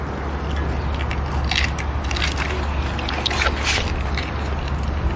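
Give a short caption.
A corgi biting and chewing raw food from a hand.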